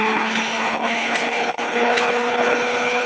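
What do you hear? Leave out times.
Handheld cordless vacuum sealer's pump running while pressed on the valve of a zipper vacuum bag, drawing the air out.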